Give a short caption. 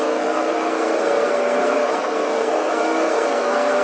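A 2002 Chevy Tahoe's V8 engine pulling hard at full throttle, its note climbing steadily as the revs rise. It runs cleanly, with no misfires, on a newly replaced ignition coil.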